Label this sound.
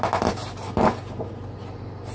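book page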